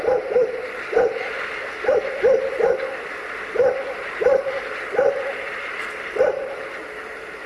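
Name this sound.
dog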